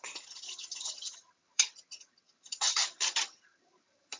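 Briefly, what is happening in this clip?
Sticky tape being pulled and torn off a roll: two noisy pulls.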